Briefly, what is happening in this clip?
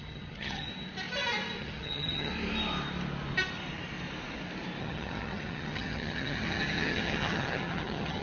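Street traffic passing on a city road.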